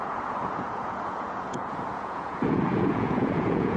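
Wind buffeting the microphone: a steady rush that turns louder and deeper about two-thirds of the way through. About halfway in comes a faint click, the putter striking the golf ball.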